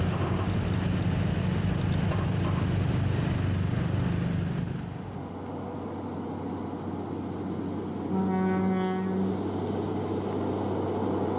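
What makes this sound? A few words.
truck engine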